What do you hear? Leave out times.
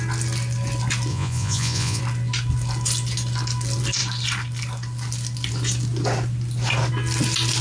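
Close-up eating sounds: chewing, and disposable plastic gloves crinkling as hands pick apart rice and meat, with scattered small clicks and crackles over a low steady hum.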